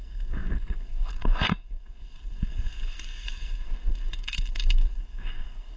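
Leaves, twigs and branches crackling and snapping as someone pushes through dense undergrowth on a creek bank, with a sharp snap about one and a half seconds in, over a low steady rumble.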